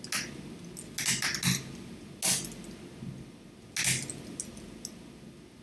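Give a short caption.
Typing on a computer keyboard: irregular runs of keystroke clicks with short pauses between words.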